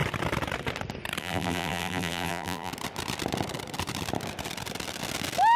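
Ground fountain firework spraying and crackling with rapid pops for about six seconds. Near the end a loud, steady whistling tone starts and holds.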